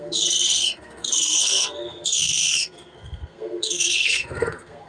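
Budgerigars calling: short, high, hissy calls repeated about once a second, with a couple of soft low thumps partway through.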